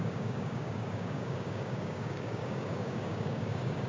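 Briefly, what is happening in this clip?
Ocean surf breaking and washing in a continuous roar of water, with waves swelling louder now and then, most of all in the latter part.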